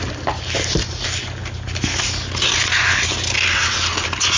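Pages of a Hobonichi Techo planner being riffled and turned by hand: soft rustling of its thin Tomoe River paper, with a small click about a second in.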